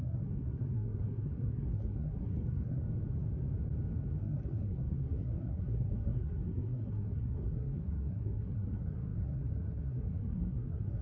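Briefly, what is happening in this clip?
Airbus A350-900 cabin noise during the takeoff roll: the Rolls-Royce Trent XWB engines at high thrust give a loud, steady deep rumble. A faint high tone comes and goes above it.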